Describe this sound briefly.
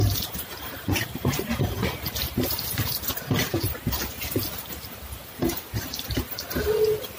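Fingers mixing and squishing rice and dal on a stainless steel plate: soft wet clicks and taps at irregular intervals, a couple of them sharper.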